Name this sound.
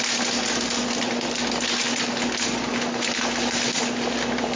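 clicking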